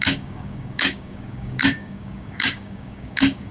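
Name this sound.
relay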